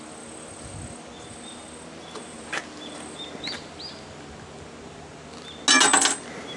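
A five-yen coin dropped into a black riveted metal shrine offertory box (saisen-bako), giving one short, loud metallic clink and rattle with a bright ring, about five and a half seconds in.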